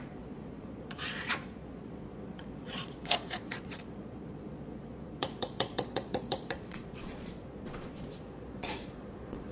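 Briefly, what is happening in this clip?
A spoon scraping through sticky sauce on pork ribs and clicking against the slow cooker pot.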